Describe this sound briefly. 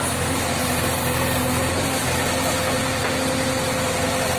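JCB 3DX backhoe loader's diesel engine running steadily as the backhoe digs soil.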